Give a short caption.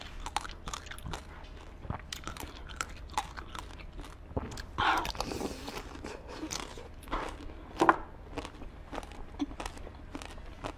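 Close-miked biting and crunching of a coated ice-cream bar: crackling chews throughout.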